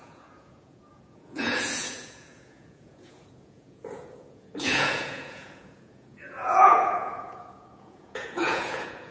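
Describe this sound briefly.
A man breathing out hard with each dumbbell curl.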